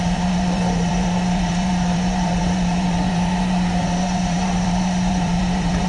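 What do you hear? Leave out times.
Steady mechanical drone of a running fan motor, a low hum with a fainter higher whine, unchanging throughout.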